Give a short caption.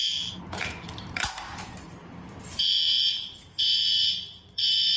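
Fire alarm horns sounding in a temporal-3 pattern.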